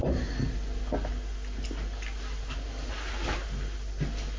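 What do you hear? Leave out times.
A few short sounds of drinking from a ceramic mug and setting it down on the table.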